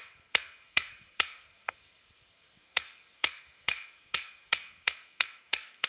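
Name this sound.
batoning knife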